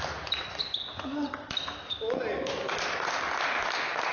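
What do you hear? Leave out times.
Table tennis rally: the celluloid ball clicking off rubber bats and the table in quick, irregular strokes.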